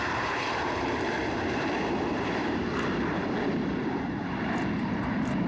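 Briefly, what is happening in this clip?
Gulfstream business jet's twin rear-mounted turbofan engines at takeoff power as it lifts off and climbs away: loud and steady.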